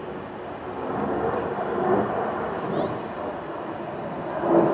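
Airplane flying overhead: a steady engine rumble that grows louder toward the end, with a few faint high chirps.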